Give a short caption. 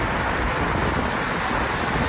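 Wind buffeting the microphone of a rider on a Dualtron Victor electric scooter moving at speed in traffic, a steady dense rumble and rush, with road noise under it.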